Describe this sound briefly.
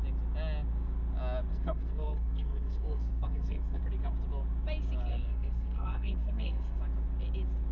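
McLaren 570S Spider's twin-turbocharged V8 running steadily with a low even drone at a crawl in traffic, heard from inside the open-top cabin, with voices talking over it.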